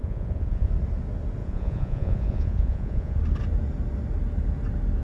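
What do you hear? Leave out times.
Cabin noise of a car driving at low speed: a low, steady rumble of engine and tyres on the road.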